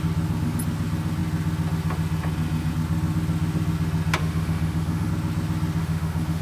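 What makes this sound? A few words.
steering rack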